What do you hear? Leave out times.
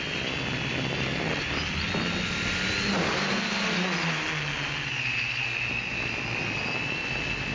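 Quadcopter's electric motors and propellers whining steadily in flight.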